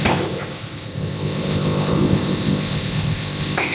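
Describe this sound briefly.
A 2-ton hydraulic open-die forging hammer upsetting a workpiece.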